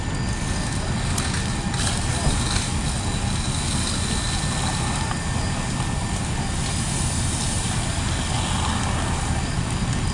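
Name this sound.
house fire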